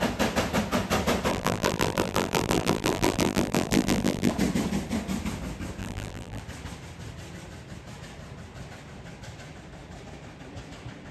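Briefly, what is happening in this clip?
Steam locomotive working a train past, its exhaust beats coming fast and even.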